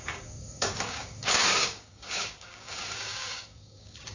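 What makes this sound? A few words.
impact driver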